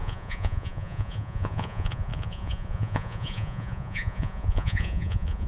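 Tennis rally on a hard court: sharp pops of racquets striking the ball, over a steady low rumble, with a few short high squeaks about three to four seconds in.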